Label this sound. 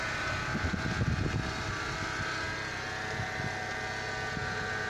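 car engine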